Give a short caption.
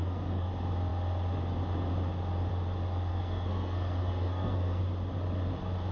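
Single-engine light airplane's piston engine and propeller droning steadily, heard from inside the cockpit in cruise flight, with rushing air noise over it.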